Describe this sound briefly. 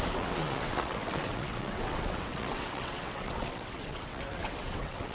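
Small waves washing and splashing against the rocks of an inlet shoreline, with wind buffeting the microphone.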